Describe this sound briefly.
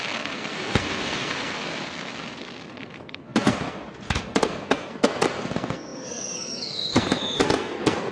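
Fireworks display: aerial shells bursting with many sharp bangs, with long stretches of crackling between them.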